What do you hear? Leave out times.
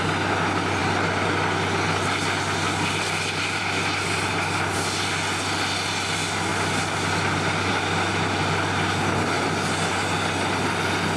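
Truck-mounted borewell drilling rig running steadily while drilling: a constant low engine hum under a loud, broad hiss, with no break.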